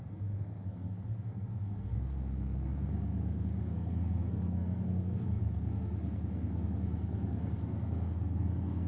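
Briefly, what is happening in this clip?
1957 Ford Thunderbird's Y-block V8 heard from inside the open cabin on the road, running steadily at low speed.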